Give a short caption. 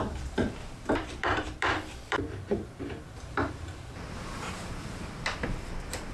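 Plywood jig parts being handled on a benchtop jointer made from an upside-down cordless planer: a run of separate wooden knocks and clicks as pieces are set down and fitted.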